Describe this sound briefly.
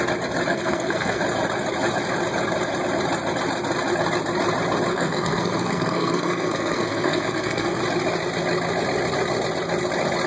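Twin Mercruiser 454 big-block Chevy marine engines idling steadily with their transom exhausts, run on the trailer on hose-fed cooling water, on freshly set-up carburetors and fuel pumps.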